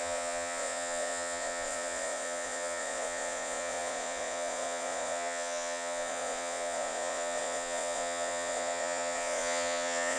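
Handheld embossing heat gun running steadily, blowing hot air across wet acrylic pour paint: an even rush of air over a constant motor hum.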